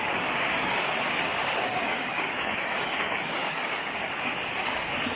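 Audience applauding, a dense and steady clapping.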